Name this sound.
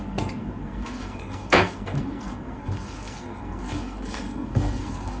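frying pan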